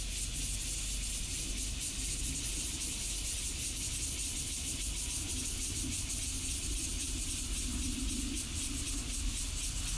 Fugang - Abandoned factory
Hot noon, Cicadas, Distant sound of thunder, The sound of the train traveling through, Sony PCM D50+ Soundman OKM II